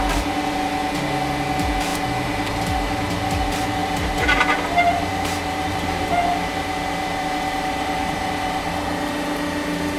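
Hydraulic press's pump motor running with a steady hum. There is a knock just after the start and a brief crackle of plastic about four seconds in, as the flattened plastic toy tractor is handled on the platen.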